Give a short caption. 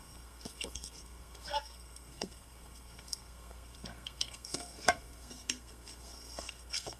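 Hands handling a CD booklet and plastic jewel case: faint paper rustling and scattered light plastic clicks and taps.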